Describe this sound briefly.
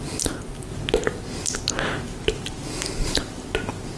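Close-up ASMR mouth sounds of inaudible whispering: irregular wet lip and tongue clicks with a soft breathy hiss, without voiced words.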